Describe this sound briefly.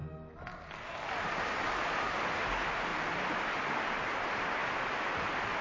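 Audience applauding.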